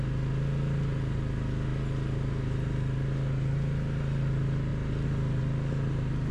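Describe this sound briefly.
Can-Am Outlander 700 ATV's single-cylinder engine running at a steady, nearly constant pitch while the machine is ridden along at an even pace.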